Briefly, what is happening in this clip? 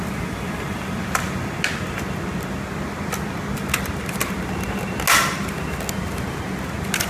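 Hard plastic monitor being handled and set into a foam-lined aluminium carry case: scattered light clicks and knocks.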